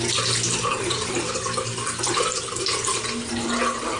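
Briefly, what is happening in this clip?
A tap runs into a ceramic bathroom sink, the water splashing as hands are washed under it, over a low steady hum.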